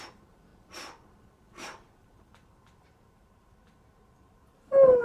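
Rubber balloon being blown up by mouth: three puffs of breath into it about a second apart, then a pause. Near the end the balloon is let go and starts a loud whine that falls steadily in pitch as the air rushes out of its neck.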